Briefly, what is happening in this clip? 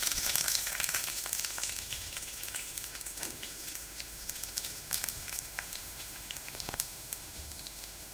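Idli-batter bondas deep-frying in hot oil in an iron kadai, a steady sizzle.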